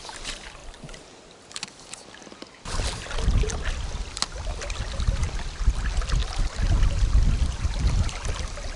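River water rushing and sloshing around a wading angler. About two and a half seconds in, a loud, gusting low rumble suddenly sets in on the microphone, and a few faint clicks come before it.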